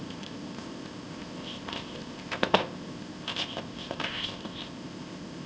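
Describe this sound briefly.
Ragdoll kitten playing with a fluffy ball on a hardwood floor: irregular light taps and knocks of paws and ball.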